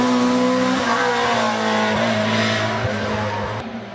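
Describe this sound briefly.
Rally cars at full speed on a tarmac stage, engines revving hard and rising and falling in pitch through the gears as they pass. There are several separate passes.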